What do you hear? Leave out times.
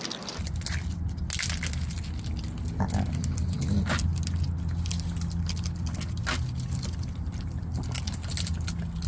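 Raccoons crunching and chewing food.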